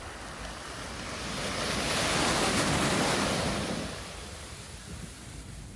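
Ocean surf: a single wave breaks and washes up the beach, swelling to a peak about halfway through and then falling away, over a steady low rumble of wind on the microphone.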